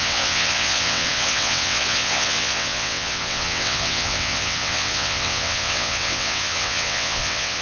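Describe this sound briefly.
Water running steadily over the small stone spillways of a koi pond's rock-lined stream and waterfalls, a continuous splashing trickle.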